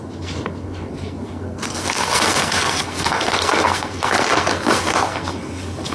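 Plastic bag of shredded cheese crinkling as a hand rummages in it for a handful: a run of rustles starting about two seconds in, then a short one near the end.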